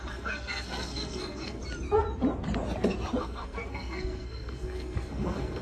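A few faint, short, squeaky vocal sounds from a person, about two to three and a half seconds in.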